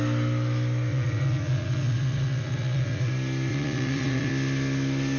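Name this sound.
motorboat engine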